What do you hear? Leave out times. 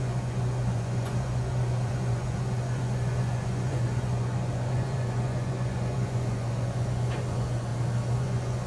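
Steady low mechanical hum of a small machine running.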